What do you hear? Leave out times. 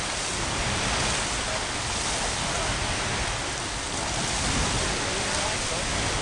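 Castle Geyser erupting in its water phase: a steady rushing of water jetting from the cone and falling back. Wind rumbles on the microphone.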